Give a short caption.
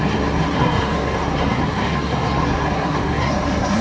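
Inside a 2011 NABI 40-SFW transit bus, heard from the back seat: its Cummins ISL9 inline-six diesel runs steadily under way, with a thin steady whistle over the rumble.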